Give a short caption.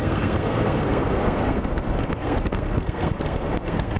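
Schwarzkopf roller coaster train (Mindbender) running on its steel track, heard from on board.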